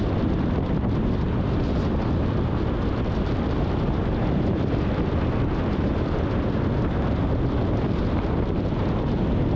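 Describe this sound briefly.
Steady road and wind noise of a car driving on a freeway, with wind rushing over the microphone.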